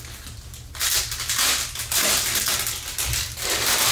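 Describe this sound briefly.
Foil trading-card pack wrappers crinkling and tearing open, with cards being flipped through by hand, in irregular bursts of rustling.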